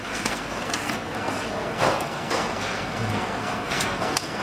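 Steady restaurant background noise with a few sharp knocks and clinks, about four over the last few seconds, from handling at the table close to the microphone.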